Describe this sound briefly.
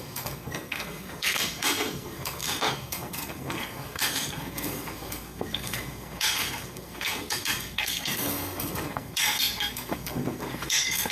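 Hand wrench working the metal bolts on the flange of a CheckPoint 8428 chemical injection pump motor. It makes irregular metallic clinks and clicks as the bolts are snugged down in turn.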